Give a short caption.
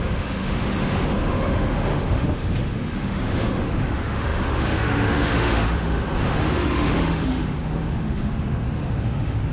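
Road noise from a ride in an open-sided electric passenger vehicle: a steady low rumble of tyres and wind.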